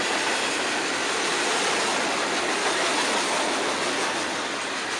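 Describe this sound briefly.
Freight cars of a long Florida East Coast Railway train rolling past close by: a continuous rumble and rattle of steel wheels on the rails, with clickety-clack over the rail joints.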